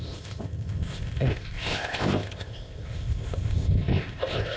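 Brushless-motor RC monster truck driving on grass some way off, heard under wind rumble on the microphone, with three sharp thumps about one and a half, two and a quarter and four seconds in.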